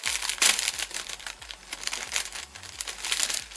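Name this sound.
plastic bag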